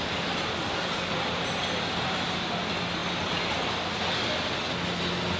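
Steady machinery noise of a car assembly line, with a low steady hum underneath.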